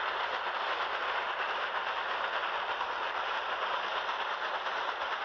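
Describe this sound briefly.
NGG16 narrow-gauge Garratt steam locomotive No. 153 working a train, its exhaust beats coming in a steady, rapid run at an even level.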